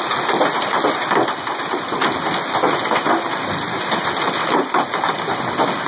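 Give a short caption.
Hail and heavy rain pelting a car, with hailstones striking the hood and windshield in many irregular sharp knocks over a steady hiss of rain.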